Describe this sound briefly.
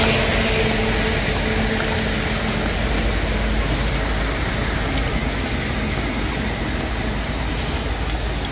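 Steady rain falling on wet gravel and onto a shallow stream of muddy runoff water.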